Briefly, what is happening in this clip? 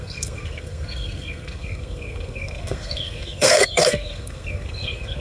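Small birds chirping softly and steadily, broken by two short, loud noises.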